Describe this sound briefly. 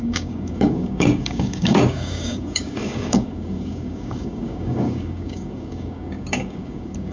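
A metal fork clinking and knocking against dishes.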